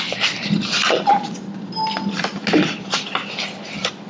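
A folded sheet of paper rustling and crinkling in quick, irregular rustles as it is handled and a fold is opened out by hand.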